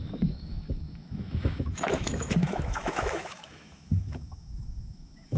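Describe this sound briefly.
Splashing and handling noises as a largemouth bass is fought at the side of a kayak and lifted from the water: several short bursts.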